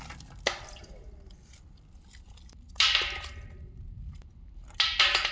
Sound effects > Natural elements and explosions
Rock Throw In Wet Sewage Tunnel
A rock thrown down a wet sewage tunnel recorded on my phone microphone the OnePlus 12R